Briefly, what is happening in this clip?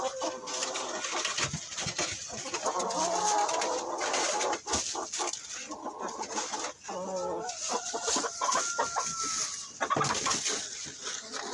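Chickens clucking and calling.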